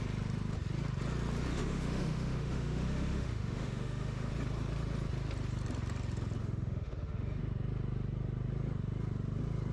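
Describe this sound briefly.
Vehicle engine running continuously, driven over a rough off-road track.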